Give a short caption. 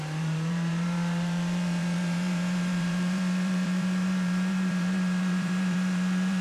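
Car engine driving.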